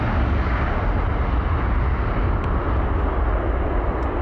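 Boeing 737-800's CFM56 turbofan jet engines at takeoff thrust during the takeoff roll: a steady, loud roar with a heavy low rumble, its hiss thinning slightly as the jet rolls away.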